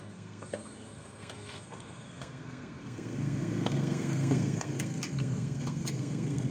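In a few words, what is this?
motorcycle engine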